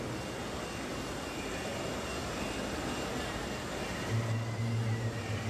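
Steady, loud mechanical noise with a low engine-like hum that drops away about half a second in and comes back about four seconds in. A faint wavering whine is heard over it in the last two seconds.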